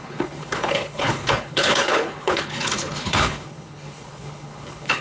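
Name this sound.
kitchen utensils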